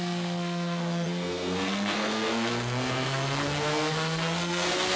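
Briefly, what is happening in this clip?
Yamaha MT-09's three-cylinder engine.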